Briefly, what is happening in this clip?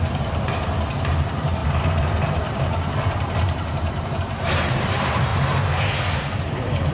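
Mirage volcano show's eruption: a deep steady rumble.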